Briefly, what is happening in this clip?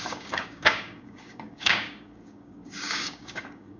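Pages of a large illustrated children's Bible being turned by hand in search of a picture.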